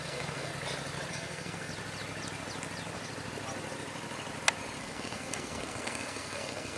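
A steady low engine hum like an idling motor, with one sharp click about four and a half seconds in.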